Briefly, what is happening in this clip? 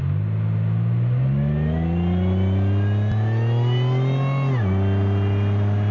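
Supercharged GM 3800 V6 with headers and a catless downpipe accelerating hard at full throttle through the gears, heard from inside the cabin.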